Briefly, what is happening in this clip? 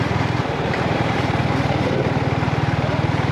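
Yamaha MT-15's 155 cc single-cylinder engine heard from the rider's seat, running at low road speed: the throttle eases off and picks up again several times.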